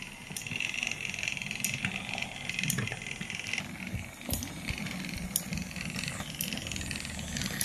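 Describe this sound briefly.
Battery-powered Brio wooden toy train running along wooden track. The small electric motor whirs steadily while the wheels rumble and click over the track joints.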